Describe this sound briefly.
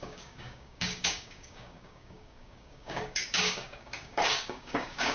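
Foil wrapper of a hockey card pack crinkling and being torn open by hand, in a series of short crackling rustles.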